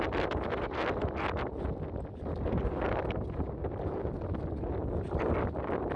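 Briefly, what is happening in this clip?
Gusty wind buffeting the microphone on an exposed hilltop.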